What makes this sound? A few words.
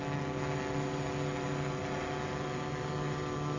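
quadcopter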